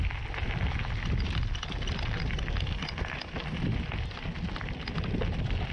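Bicycle tyres crunching over a gravel trail, with many small crackling ticks from the stones, under a low rumble of wind buffeting the microphone.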